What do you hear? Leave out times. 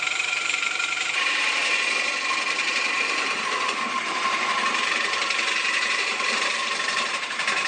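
A gouge cutting the inside of a spinning pine vessel on a wood lathe.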